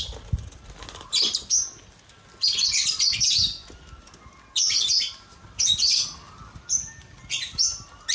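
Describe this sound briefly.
African lovebirds (Agapornis) chirping: many short, high-pitched chirps in quick irregular clusters.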